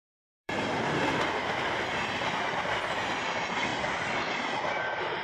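A diesel-hauled passenger train running fast across a level crossing on newly relaid track, its wheels loud on the rails. The sound starts abruptly about half a second in and eases off towards the end as the train moves away, with a thin steady tone coming in near the end.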